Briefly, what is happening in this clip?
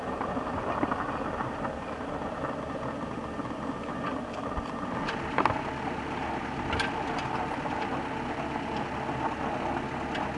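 Mini excavator at work, its diesel engine running steadily.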